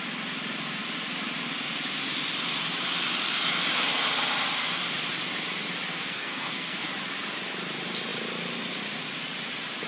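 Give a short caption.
Steady outdoor ambient noise with no distinct sound standing out.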